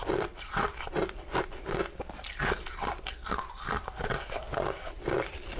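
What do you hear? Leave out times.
Close-up biting and chewing of sugar-dusted slabs of frozen honey ice.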